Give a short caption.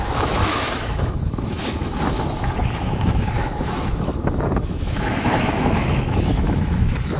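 Wind rushing over and buffeting a pole-mounted GoPro Hero 6's microphone as a snowboard slides down groomed snow. The board's edges scrape the snow in swells as it carves turns.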